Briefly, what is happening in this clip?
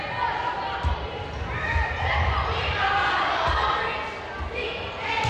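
Indoor volleyball rally on a hardwood gym court: thuds of the ball and players' feet.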